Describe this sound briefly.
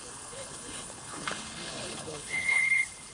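Spectators' indistinct voices and calls at the trackside as a cycle speedway race gets under way.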